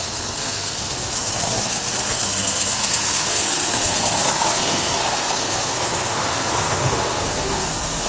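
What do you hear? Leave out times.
OO-gauge Hornby model train running round the track: the locomotive's small electric motor whirs and its wheels run on the rails.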